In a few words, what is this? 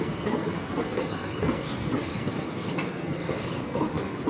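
train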